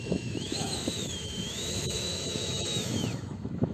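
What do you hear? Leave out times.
90 mm electric ducted fan (Wemotec Midi Fan Evo) on an RC jet whining, its pitch dipping and rising several times as the throttle is worked.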